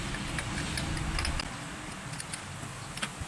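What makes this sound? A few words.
tool clinks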